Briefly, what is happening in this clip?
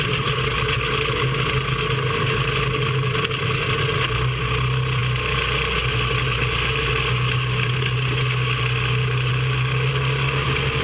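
Single-cylinder engine of a caged racing kart running hard at a nearly steady pitch, heard onboard close to its intake air filter, with the engines of other karts alongside.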